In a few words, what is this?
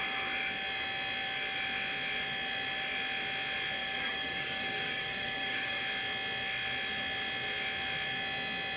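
valve refacer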